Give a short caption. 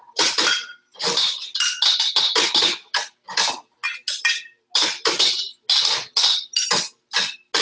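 Metal wheelbarrows struck as percussion instruments by a group of children.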